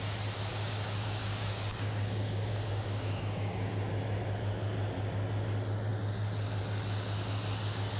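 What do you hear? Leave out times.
Turboprop airliner's engines and propellers running, a loud steady low drone under a wash of engine noise.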